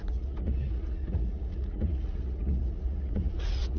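Inside a Jeep Cherokee Trailhawk's cabin: a low steady engine rumble with the windshield wipers running, and a soft knock repeating about every two-thirds of a second.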